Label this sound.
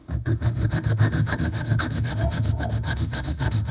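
hacksaw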